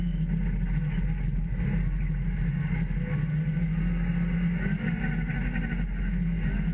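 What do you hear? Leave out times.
Rally car engine working hard, heard from inside the cabin, its pitch rising and falling again and again with throttle and gear changes.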